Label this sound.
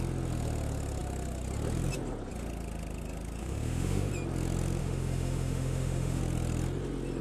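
tractor engine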